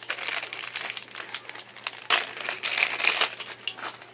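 Packaging crinkling and rustling as carded diecast toy cars are lifted out of a box and handled. It comes as a run of quick crackles, loudest a little over two seconds in and again around three seconds in.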